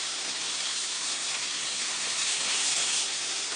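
Marinated pork chops and jalapeños sizzling steadily in oil and pan juices on a Blackstone E-Series electric griddle heated to 365°F, the sizzle swelling slightly about one and a half to two and a half seconds in.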